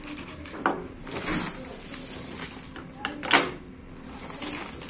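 Handling of a clear plastic zip-lock bag and a small plastic enclosure: rustling with a few scattered clicks and knocks, the loudest about three and a half seconds in.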